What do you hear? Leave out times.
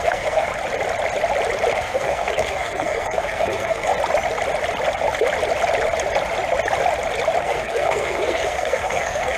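Shallow river water running steadily over a gravel and pebble bed close to the microphone, a continuous trickling flow.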